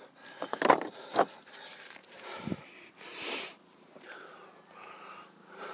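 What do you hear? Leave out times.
Quick clicks, knocks and scrapes of a hand and camera moving against granite boulders while a hiker scrambles over them.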